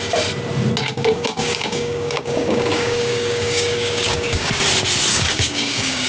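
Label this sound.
wood lathe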